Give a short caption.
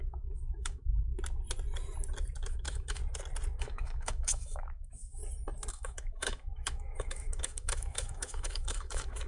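Small Phillips screwdriver backing out the screws that hold a laptop battery: a steady run of quick, light clicks and scratches with short pauses between them.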